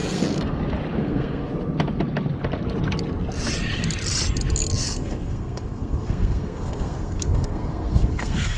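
Wind rumbling on the microphone and water noise around a small boat at sea, with scattered light ticks and a few short spells of hiss at the start, around three and a half seconds in and near the end.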